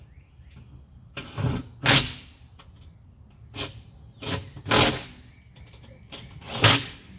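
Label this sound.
knocks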